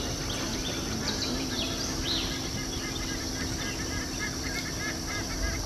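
Birds calling: short chirps and falling whistles, then from about halfway a quick run of short repeated notes, over a steady low hum.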